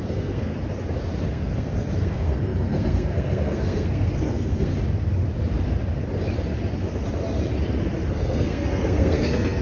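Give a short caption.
Double-stack container well cars of a passing freight train.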